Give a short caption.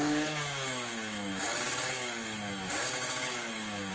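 Yamaha RX-King's two-stroke single-cylinder engine blipped repeatedly through a 3V3 underslung racing exhaust.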